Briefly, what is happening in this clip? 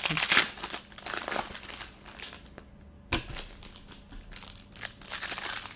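Foil wrappers of 2018 Bowman Chrome trading-card packs crinkling and tearing as the packs are opened and handled, in bursts with short pauses between them.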